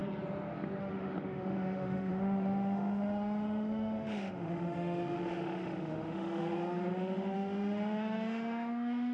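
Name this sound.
race car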